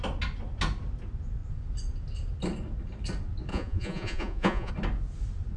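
Wrenches clicking and clinking on the metal nut of a water heater supply hose fitting as it is tightened down to compress its rubber gasket, in an uneven run of sharp knocks and a few ringing metallic clinks.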